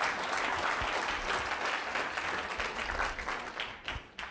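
Audience applauding, fading away over the last second.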